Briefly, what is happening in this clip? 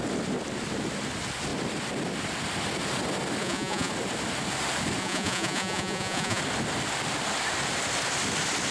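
Ocean surf breaking and washing in shallow water, with wind buffeting the microphone.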